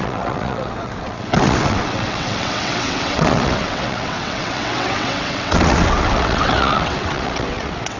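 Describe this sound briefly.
Aerial cylinder shells of a Maltese fireworks display bursting one after another: about a dozen sharp bangs, each trailing off.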